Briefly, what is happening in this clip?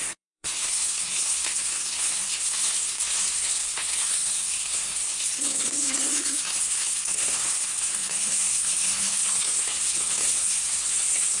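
Chicken pieces sizzling in hot oil in a kadai on a gas stove, with a metal spoon scraping and clinking against the pan as they are stirred.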